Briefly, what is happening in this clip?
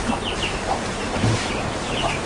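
Farmyard fowl calling in the background: short, repeated chirps and clucks in small clusters.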